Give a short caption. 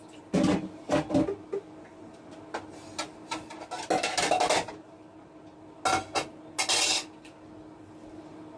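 Dishes, a pot and cutlery clinking and clattering in several short bursts as rice is fetched and dished out.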